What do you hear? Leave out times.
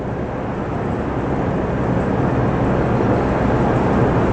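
Steady engine-like drone with a hiss over it, from a running generator.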